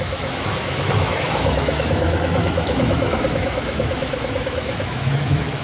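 Pedestrian crossing signal giving its rapid walk-phase ticking, which stops about four and a half seconds in. Underneath is a low rumble of city traffic and rain.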